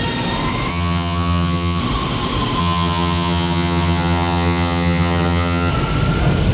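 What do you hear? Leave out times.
Shenzhen Metro Line 1 train moving at the platform: a steady low rumble under an electric motor whine that wavers in pitch.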